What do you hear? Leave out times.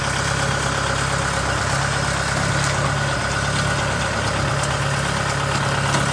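Kubota DC-68G crawler combine harvester's diesel engine running steadily as the machine moves down into the canal.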